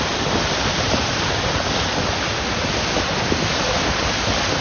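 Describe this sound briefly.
Wind buffeting the microphone on a moving boat over a steady rush of sea water.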